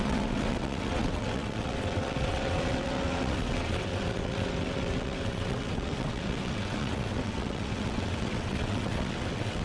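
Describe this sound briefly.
1998 Honda Prelude Type SH's 2.2-litre VTEC four-cylinder engine at full throttle, heard from inside the cabin.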